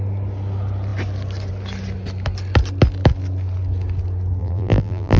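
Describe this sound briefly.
Hammer driving roofing nails into asphalt shingles.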